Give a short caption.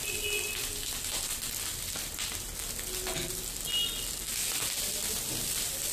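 Fried rice with meat and vegetables sizzling in a non-stick frying pan, a steady high hiss, while a plastic slotted spatula stirs and scrapes through it with scattered knocks against the pan.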